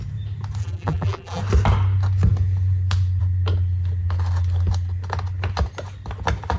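Light clicks and taps of a flintlock pistol's brass barrel and wooden stock being handled and fitted together, then a run of small ticks and scrapes from a screwdriver working the grip cap screw at the butt. A steady low hum runs underneath.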